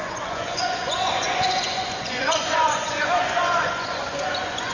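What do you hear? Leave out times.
Basketball being dribbled and bounced on a hardwood gym floor, with high squeaks from sneakers and voices calling out, all echoing in a large hall.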